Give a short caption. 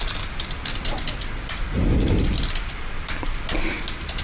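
Typing on a computer keyboard: short runs of key clicks with brief pauses between them.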